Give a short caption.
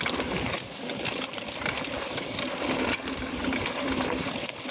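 Mountain bike rolling over rough, rocky dirt singletrack: tyres crunching on stones and gravel and the bike rattling, with many small knocks and clatter.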